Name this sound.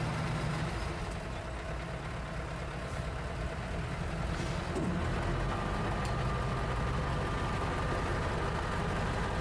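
bulldozer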